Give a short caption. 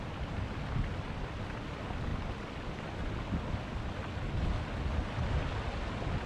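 Creek water rushing steadily over rocks in a small cascade.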